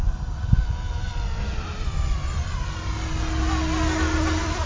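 YUXIANG F09-S RC helicopter's direct-drive brushless main rotor and tail rotor whining in fast forward flight, with the pitch shifting as it flies past around four seconds in. A low rumble runs underneath.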